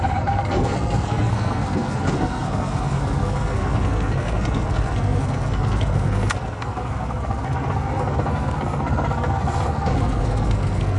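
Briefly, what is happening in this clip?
Boat motor running steadily.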